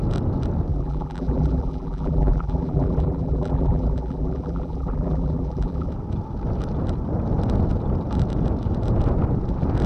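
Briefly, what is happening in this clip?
Heavy wind noise on a handlebar-mounted camera's microphone as a bicycle rolls along a gravel path, with scattered clicks and rattles from the tyres on the gravel and the bike shaking.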